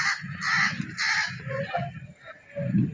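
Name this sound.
bird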